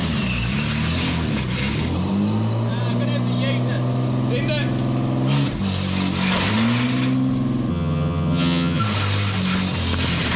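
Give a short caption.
Nissan R33 Skyline's engine revving up and down over and over.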